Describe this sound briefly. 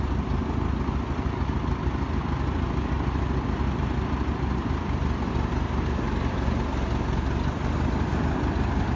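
Old farm tractor's engine running steadily as it drives slowly along the beach and into the shallow surf, with waves washing in.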